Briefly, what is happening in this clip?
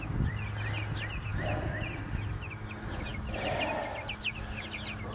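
A flock of young Cornish cross broiler chicks, about two and a half weeks old, peeping and chirping: many short, high, falling peeps overlapping, with a steady low hum underneath.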